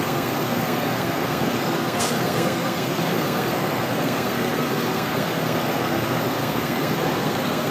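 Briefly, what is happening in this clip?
Steady fan-like hum of running equipment.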